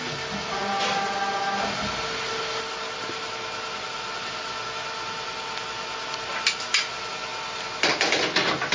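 A FADAL vertical machining centre's stepper-driven axes humming steadily, with a brief higher whine about half a second in as an axis is jogged. Short metallic clinks near the end as the metal blank in the vise is handled.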